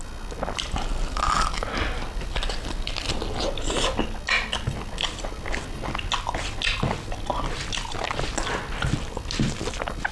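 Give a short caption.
Close-up mukbang eating sounds: a person chewing mouthfuls of pork curry and rice, with crunching bites and many irregular mouth clicks.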